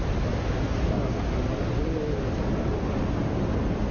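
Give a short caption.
Steady outdoor background noise, an even hiss, with faint voices now and then.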